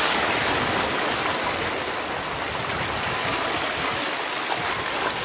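Small sea waves washing and foaming over a shallow rocky shore: a steady rush of water, a little louder at first.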